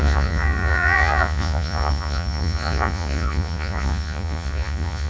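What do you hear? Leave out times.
Young American Staffordshire Terrier puppies nursing: scattered small suckling and smacking clicks.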